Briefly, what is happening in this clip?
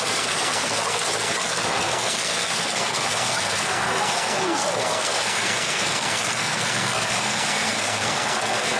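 Demolition derby car engines running and revving, their pitch stepping up and down, over the chatter of a crowd.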